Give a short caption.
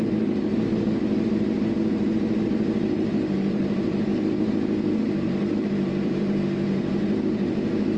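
Honda CBR600RR's inline-four engine idling steadily, with no revving, being run with fresh coolant in its newly installed radiator.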